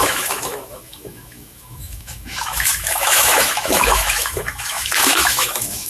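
Water splashing and sloshing in irregular bursts, loudest a little past the middle: a hooked fish thrashing at the surface.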